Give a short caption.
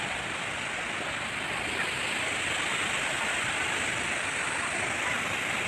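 Waterfall rushing.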